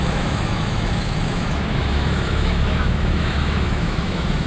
Minquan Market, Changhua City - Walking in the market
Walking in the market, Traffic sound, A variety of vendors
19 January, 09:10